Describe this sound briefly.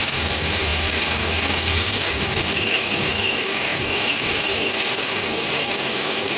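Turmeric-coated tengra catfish pieces frying in hot oil in a karai: a steady, dense sizzle.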